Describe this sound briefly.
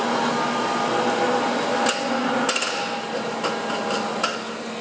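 UNION PC 130 CNC floor-type horizontal boring mill running.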